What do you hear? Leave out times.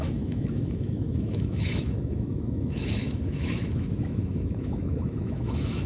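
Steady low rumble of wind and water around a small fishing boat at sea.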